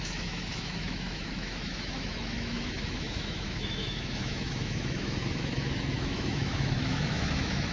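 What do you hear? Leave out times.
Steady road traffic noise: vehicles running past with engine hum and tyre noise.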